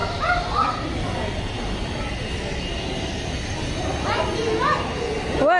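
Short, high-pitched vocal calls from a young child: a quick run of them at the start, then a lull of background murmur, then a few more rising calls near the end, the last one the loudest.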